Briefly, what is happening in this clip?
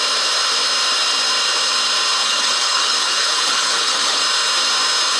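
Emco E25 CNC turn-mill lathe running a live-tool spindle that drills small holes in a turned metal part: a steady whirring with a high whine.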